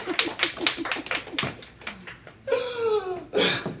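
A quick, even run of low pulses, about six a second, stops about one and a half seconds in. Near the end a man lets out a falling groan, then a loud breathy gasp as he stirs from lying on the floor.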